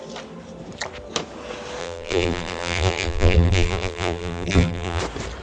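A door being unlatched and opened: a few sharp clicks and knocks with rustling handling noise, louder from about halfway through.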